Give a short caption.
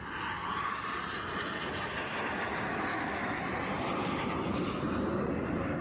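Display jets flying past.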